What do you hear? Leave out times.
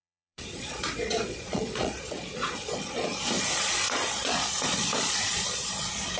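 Steel ladle stirring and scraping chicken and tomato puree in a hot metal wok.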